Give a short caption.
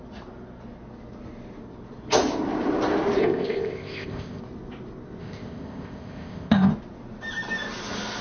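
Water running into a container, its pitch rising slightly as it fills.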